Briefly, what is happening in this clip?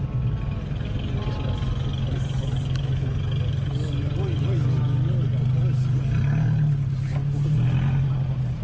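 Engines and exhausts of modified cars running with a steady low drone as they drive out slowly one after another.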